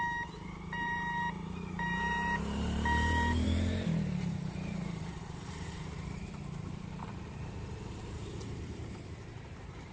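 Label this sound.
level crossing hooter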